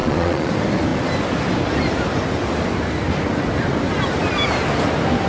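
Steady rush of wind and choppy, wind-driven waves.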